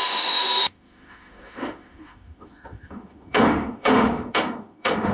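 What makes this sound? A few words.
hammer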